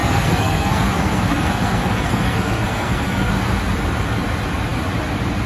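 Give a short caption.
Container freight train behind a JR Freight EF210 electric locomotive rolling slowly through the platform and coming to a stop: a steady rumble of wheels and wagons that gradually fades.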